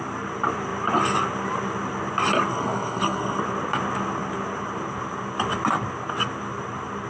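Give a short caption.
Metal spoons clicking and scraping on a plate of rice: about ten short, sharp clicks at uneven intervals.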